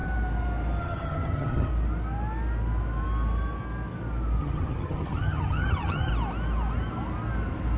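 Several fireboat sirens sounding together over a steady low rumble: long wails sliding down and back up, then a quick yelping siren sweeping up and down about two or three times a second from about five seconds in.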